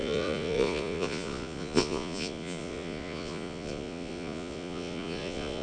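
A single sharp smack of a tennis ball against a racket or the court about two seconds in, with a couple of fainter ball knocks around it. Brief voices at the start, over steady outdoor background hiss.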